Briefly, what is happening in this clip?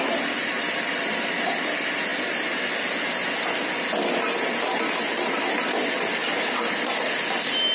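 Kitchen clatter: a wooden spoon and utensils knocking and scraping against an aluminium cooking pot in two busy stretches.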